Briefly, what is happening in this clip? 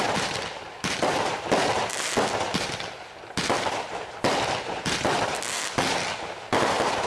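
Aerial fireworks going off: a rapid, irregular barrage of bangs and crackling, coming in salvos with brief lulls between them.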